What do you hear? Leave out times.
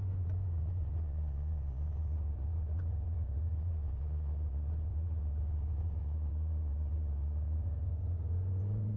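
A VW Super Beetle's 1915cc air-cooled flat-four engine is heard from inside the cabin while the car is under way.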